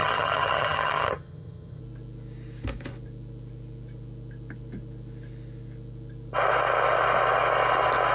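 Midland 77-095 CB radio's speaker giving a weak-signal 1 kHz test tone in hiss that the squelch cuts off abruptly about a second in, leaving only a low hum. About five seconds later the squelch opens again to a rush of hiss that grows louder near the end. This squelch cutting in and out is what the owner dislikes and puts down to wax on the squelch preset.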